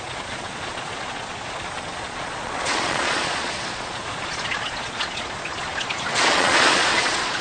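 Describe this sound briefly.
Floodwater sloshing along a flooded street, with four louder swishing surges as cars plough through the deep water and push up waves.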